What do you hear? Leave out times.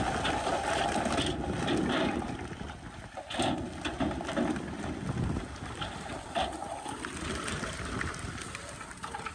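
Diesel engine of heavy earthmoving machinery running under load, with frequent sharp clanks and knocks over a rough rumble.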